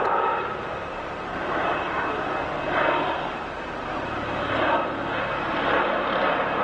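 MD 902 Explorer, a twin-turbine NOTAR helicopter, flying by overhead: a steady rushing rotor and engine noise with a faint turbine whine, swelling and easing every second or two.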